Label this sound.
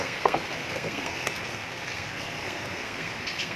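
fishing tackle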